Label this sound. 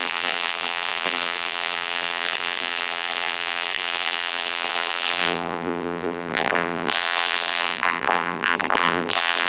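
power ratchet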